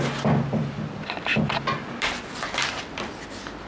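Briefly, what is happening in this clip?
Handling noise as a smartphone is lifted out of its plastic packaging tray on a glass table.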